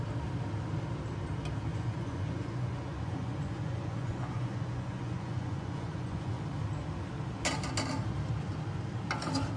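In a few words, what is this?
utensils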